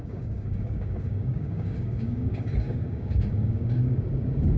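Tram pulling away: a short high beep right at the start, then the rumble of wheels on rails grows louder as the traction motor's whine rises in pitch.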